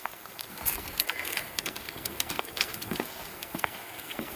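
Footsteps of a person and a small dog on a wooden boardwalk: irregular light clicks and taps, busiest in the middle, over the faint rush of a creek.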